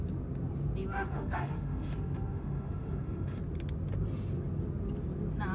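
Steady low road and engine rumble inside a moving car's cabin, with a brief high vocal sound about a second in and a few faint clicks.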